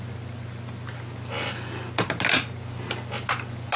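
Clicks and a short clatter of plastic makeup containers being handled and set down on a table, the loudest just past the middle, with two more single clicks near the end, over a low steady room hum.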